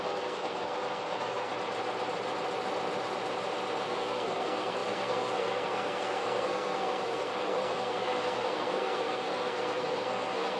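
Kearney & Trecker horizontal mill driving a large slitting saw through a 2-inch-thick CPVC round. It makes a steady machine hum with a few held tones over the even noise of the blade cutting the plastic.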